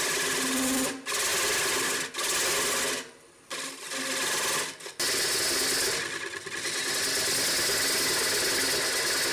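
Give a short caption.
Diamond parting tool cutting an expansion recess into the face of a spinning Jatoba (Brazilian cherry) blank on a wood lathe: a loud, steady cutting noise.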